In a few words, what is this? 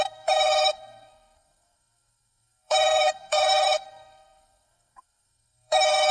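ringtone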